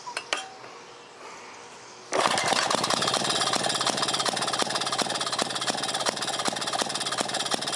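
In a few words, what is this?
engine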